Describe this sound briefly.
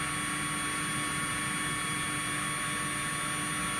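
Stepper motors of a 3018 desktop CNC router jogging the spindle carriage along the gantry at about 1,000 mm/min: a steady whine of several pitched tones.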